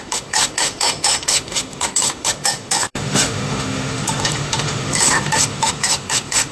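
A spoon beating eggs with chopped onion, tomato and green chilli in a steel bowl, clinking against the metal about five times a second. The clinking breaks off briefly just after three seconds, leaving a soft hiss, then starts again.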